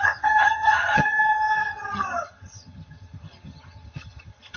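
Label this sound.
rooster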